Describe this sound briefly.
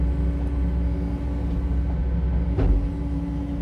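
SANY SY80U mini excavator's diesel engine running steadily under hydraulic load as the boom swings and the bucket works.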